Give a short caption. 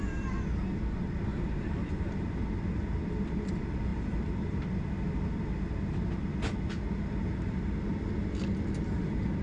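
Cabin noise of a Boeing 737-800's CFM56-7B engines running at idle, a steady low rumble with a few light clicks, as the aircraft lines up and holds on the runway.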